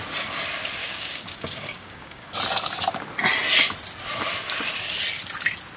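Wet, rinsed rice scraped by hand from a metal bowl and dropped into a steaming pot of water, in irregular bursts of wet scraping and splashing.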